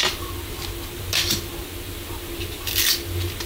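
Glossy oracle cards being handled and flipped, giving three faint brief swishes of card against card, over a low steady hum.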